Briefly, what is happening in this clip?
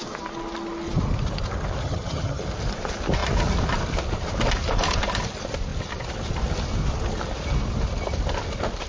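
Hitway BK10S folding e-bike ridden over rough off-road ground: wind buffeting the microphone and knocks and rattles from the bike.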